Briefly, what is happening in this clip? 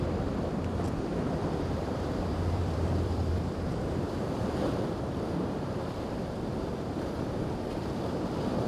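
Wind buffeting the microphone over waves and surf breaking, with a low boat-engine drone that comes and goes during the first two-thirds.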